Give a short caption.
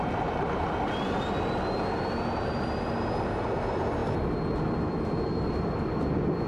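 Vintage Caterpillar crawler bulldozers running, a loud, steady mechanical din of diesel engines and tracks.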